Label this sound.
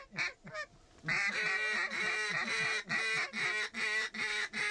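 duck call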